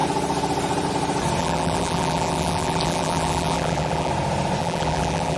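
Hydraulic baler's power unit running: a steady mechanical hum that shifts to a lower, heavier tone about a second in and cuts off abruptly at the end.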